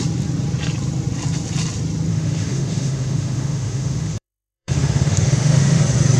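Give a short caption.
A steady low engine drone, like a small motor vehicle running nearby, with a few faint taps.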